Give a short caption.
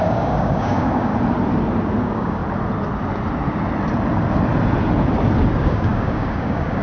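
Road traffic passing.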